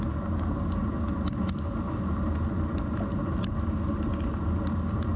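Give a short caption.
Heavy rain falling steadily on a corrugated roof and foliage, with scattered sharper clicks of individual drops.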